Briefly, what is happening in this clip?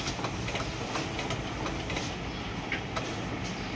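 Epson L8050 six-colour inkjet printer printing a photo: the print-head carriage shuttles back and forth over a steady motor hum, with frequent short clicks.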